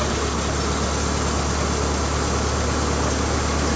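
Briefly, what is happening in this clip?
Light aircraft's piston engine and propeller droning steadily in flight, heard inside the cabin.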